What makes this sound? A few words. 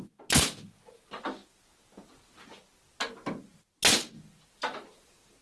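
nail gun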